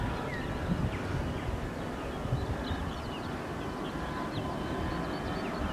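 Distant turbofan engines of a Bombardier Global 5000 business jet running on the runway, a steady far-off rumble with a faint whine. Small birds chirp over it.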